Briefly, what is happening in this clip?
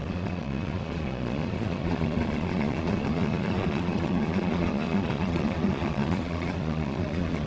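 Steady low rumble and hum of a large warehouse's background noise, with no distinct events.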